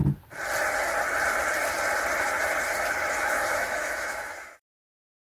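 Onions and mushrooms frying in a pan: a faint, steady sizzle that starts about half a second in and cuts off suddenly near the end.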